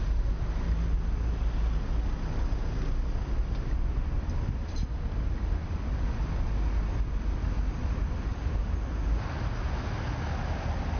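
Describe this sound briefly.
City traffic noise heard from a moving bicycle, with a steady low rumble of wind on the microphone.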